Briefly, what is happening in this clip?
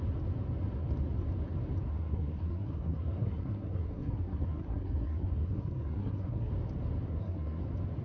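Steady road noise of a car driving at speed, heard from inside: a low rumble of tyres and engine with no change in pitch, and a faint steady whine above it.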